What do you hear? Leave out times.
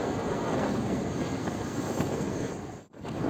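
Wind rushing loudly over the microphone while riding in the open on the back of a moving truck.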